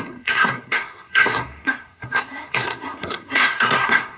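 A spatula stirring thick sambal in a metal wok, scraping and clacking against the pan in quick, irregular strokes.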